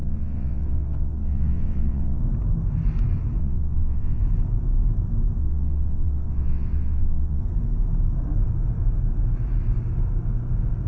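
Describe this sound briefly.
VW Golf R's turbocharged 2.0-litre four-cylinder heard from inside the cabin.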